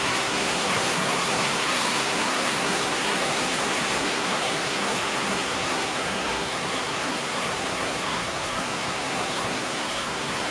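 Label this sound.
stream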